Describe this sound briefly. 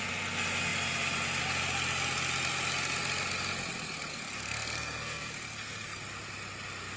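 Diesel farm tractor engines idling with a steady low hum.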